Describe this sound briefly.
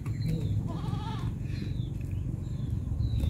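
Goats bleating.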